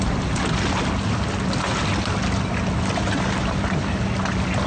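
Lake water lapping and splashing at the shoreline as a person wades through it, with a few short sharp splashes, over a steady low hum.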